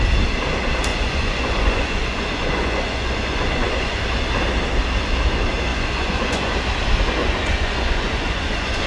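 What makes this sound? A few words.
freight train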